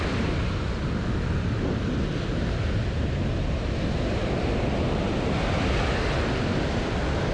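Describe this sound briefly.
Small waves breaking and washing up a sandy beach in a steady surf wash, with wind rumbling on the microphone.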